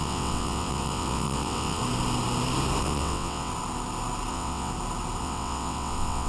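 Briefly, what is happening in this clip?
Off-road 4x4's engine working in four-wheel-drive low range on a steep hill climb.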